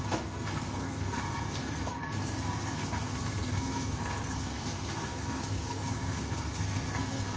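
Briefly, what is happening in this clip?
Flour-coated chicken drumsticks deep-frying in hot oil in a pan: a steady sizzle. A few light clicks come from tongs turning the pieces in the pan.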